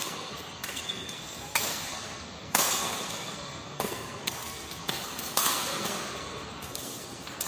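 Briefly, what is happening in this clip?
Badminton rackets striking a shuttlecock in a doubles rally.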